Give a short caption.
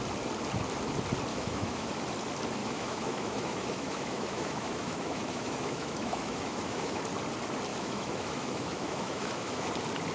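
Inflatable hot tub's air-bubble system running: a steady, even rush of bubbling, churning water, with a few faint splashes.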